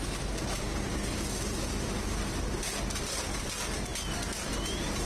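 Steady loud din at a working building fire: fire apparatus engines running with a constant low hum, under the rush of hose streams spraying water.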